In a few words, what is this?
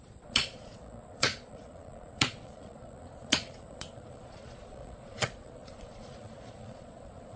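knocking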